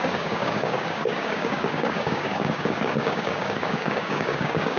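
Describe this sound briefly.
Heavy rain falling on wet ground and puddles.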